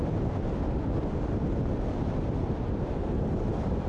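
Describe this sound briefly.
Steady wind rush buffeting the microphone of a camera riding along a paved road, a dense low roar that holds the same level throughout.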